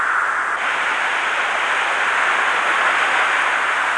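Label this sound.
surf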